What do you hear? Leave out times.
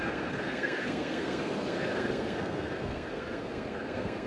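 A fishing reel being cranked to bring in a fish that has just taken the bait: a steady whirring over the wash of surf and wind.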